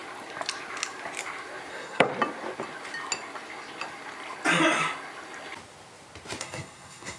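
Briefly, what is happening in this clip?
Tableware clinking and knocking as someone eats: bowls and utensils making scattered light clicks.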